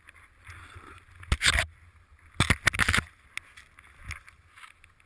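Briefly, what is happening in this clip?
Powder snow hissing steadily under a downhill descent, heard through a helmet-mounted camera.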